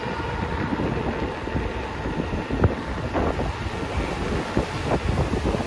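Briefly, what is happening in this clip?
Riding noise of a Ride1UP Core 5 electric bike at about 20 mph: wind on the microphone and the tyres rumbling and knocking over wooden boardwalk planks.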